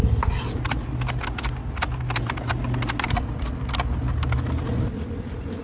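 Knife and slicer cutting through a pickle: a quick, irregular run of crisp cutting clicks over the first few seconds, with a low hum underneath.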